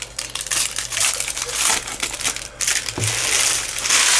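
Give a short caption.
Trading-card pack wrappers crinkling and crumpling as packs of cards are handled and opened, with irregular crackles and clicks.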